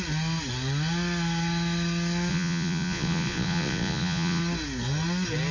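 Petrol chainsaw cutting through a coconut palm trunk. The engine is held at high revs for a couple of seconds, then its pitch repeatedly sags and picks up again as the chain is loaded in the cut. It falls away near the end.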